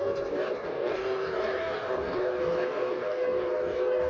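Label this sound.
steam locomotive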